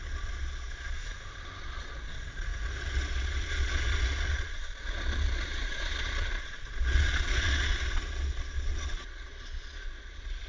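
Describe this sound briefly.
Skis carving turns down freshly groomed corduroy snow.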